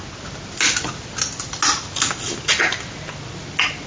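Shellfish shell being cracked and picked apart by hand: a string of faint, sharp clicks and crackles, about eight over a few seconds.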